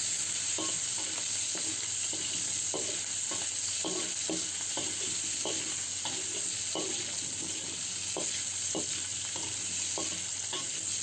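Shrimp frying in a wok with a steady sizzle, while a metal spatula scrapes and knocks against the wok every half second or so as they are stirred.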